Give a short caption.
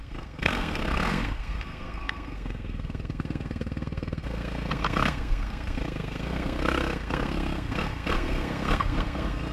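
Yamaha dirt bike engine revving up and down as it is ridden over a rough dirt track, with repeated knocks and clatter from the bike over the bumpy ground.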